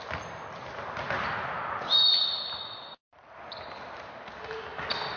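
Sports-hall noise of children exercising: footfalls and thuds on the wooden floor with short high sneaker squeaks, and one loud high squeal lasting about a second, cut off abruptly near the middle.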